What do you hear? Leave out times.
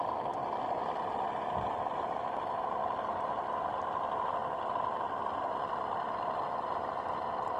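Steady diesel-style engine idle from the scale RC Land Rover Defender truck's sound unit, played through a small speaker.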